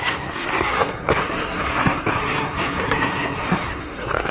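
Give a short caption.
Wrapping paper crinkling and rustling as packed pieces of china are unwrapped by hand.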